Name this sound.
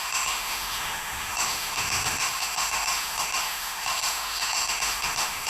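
computer mouse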